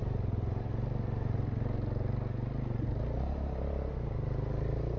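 Motorcycle engine running steadily as the bike rides slowly along a muddy dirt track, the note dropping briefly about three and a half seconds in.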